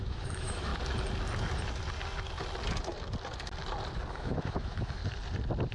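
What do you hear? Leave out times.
Wind buffeting a GoPro action camera's microphone while a Giant TCX gravel bike on 38 mm WTB Riddler tyres rolls over a rough dirt trail, with a constant tyre rumble and irregular rattles and knocks from the bike over bumps.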